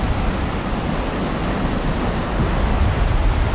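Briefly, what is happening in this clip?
Baltic Sea waves breaking and washing over a rocky shore and stone breakwater, a steady rush of surf that swells louder now and then as bigger waves come in.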